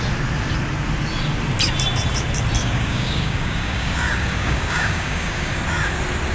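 A few short animal calls over a steady low outdoor rumble, with a quick run of sharp clicks about one and a half seconds in.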